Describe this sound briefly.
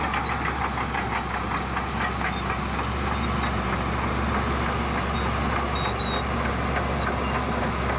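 Shantui DH17C2 crawler bulldozer's diesel engine running steadily under working load.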